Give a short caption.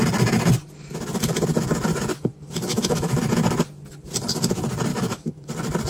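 Short bursts of scrubbing on a small metal Beretta pistol part, with a few sharp clicks.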